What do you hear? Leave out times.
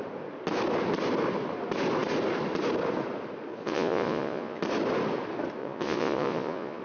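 Aerial firework shells bursting.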